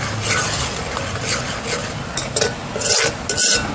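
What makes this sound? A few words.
spatula stirring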